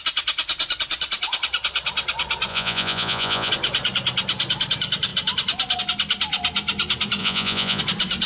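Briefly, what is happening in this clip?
Oriental dollarbird (tengkek buto) giving a long, harsh cackling chatter: rapid notes repeated evenly without a break.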